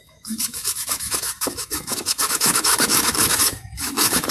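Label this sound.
scraping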